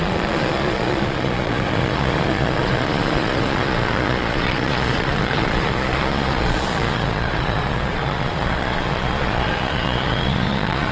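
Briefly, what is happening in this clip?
Diesel engines of vintage semi-trucks running as the trucks pull away and drive past one after another, their pitch rising and falling through the gears, over passing road traffic.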